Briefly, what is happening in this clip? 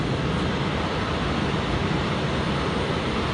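E6-series Akita Shinkansen Komachi train pulling into the platform.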